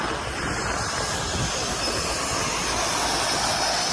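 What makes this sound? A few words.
turboprop aircraft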